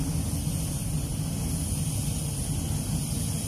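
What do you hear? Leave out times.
Compressed-air paint spray gun hissing steadily as clear coat is sprayed onto a car body, over a steady low drone.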